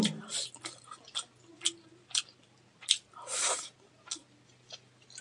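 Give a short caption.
Close-miked chewing of fish and rice: a string of small wet clicks and smacks, with a few louder bursts of chewing spread through.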